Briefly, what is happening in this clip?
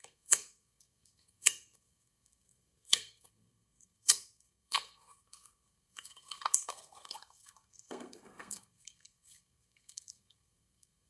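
Clear slime with plastic gems mixed in, being squeezed and pulled by hand.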